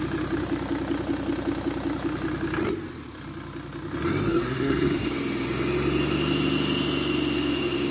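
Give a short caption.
Toyota Land Cruiser 100's freshly overhauled 1HD-FTE straight-six turbodiesel, in neutral, being revved.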